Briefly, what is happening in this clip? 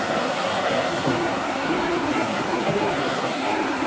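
Tractor engine and earthmoving machinery running as a large tracked tractor pulls a loading scraper.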